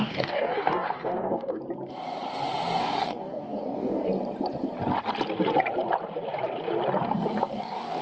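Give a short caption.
Scuba regulator breathing heard underwater: hissing inhalations and gurgling bursts of exhaled bubbles.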